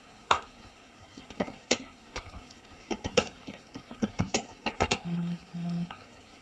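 Computer keyboard keys clicking faintly and irregularly as someone types, with two brief low hums about five and a half seconds in.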